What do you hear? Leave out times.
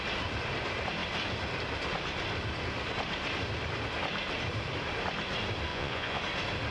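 Freight train of empty oil tank cars rolling past, steel wheels clicking over the rail joints in a steady rhythm over a constant rumble.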